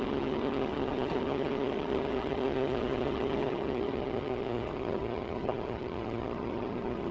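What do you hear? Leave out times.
Jeep engine running steadily at low speed while crawling over a rocky dirt trail.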